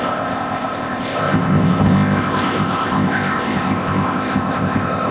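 Football stadium crowd: a steady, unbroken din with several held tones running through it.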